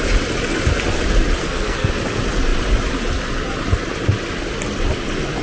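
Steady rush of falling and running water from the Samodivsko Pruskalo mountain waterfall and its stream, with a few soft thumps.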